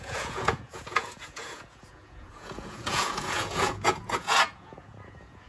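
Metal slotted spatula scraping along a black nonstick steel baking tray as it slides under hasselback potatoes to lift them. The scraping comes in two spells with a few sharp clicks of metal on the tray, the second spell ending about four and a half seconds in.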